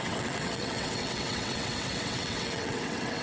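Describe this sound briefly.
Cummins ISX15 inline-six diesel engine running steadily on an engine stand during a test run, with a high steady whine over the engine note.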